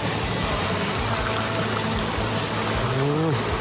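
Steady rushing, hissing noise. About three seconds in, a person makes a short vocal sound that rises and then falls, the loudest moment.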